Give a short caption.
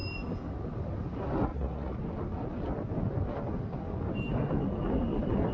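Busy town road traffic heard from a moving two-wheeler: a steady low rumble of engines, tyres and wind, with vehicle horns honking now and then.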